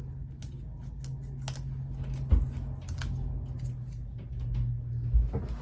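Scattered soft clicks and light crackles of small paper handling: mini dimensionals (foam adhesive dots) being peeled from their backing sheet and pressed onto a small punched cardstock piece.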